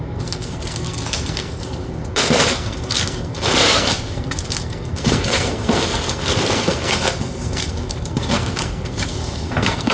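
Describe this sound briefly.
Bubble wrap crinkling and rustling as bubble-wrapped packages are handled and packed into a cardboard box.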